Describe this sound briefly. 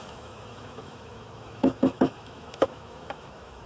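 Honeybees buzzing faintly around an open hive.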